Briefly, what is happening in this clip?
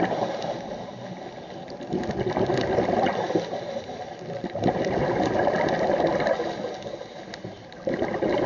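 Scuba diver's exhaled bubbles from a regulator, heard underwater.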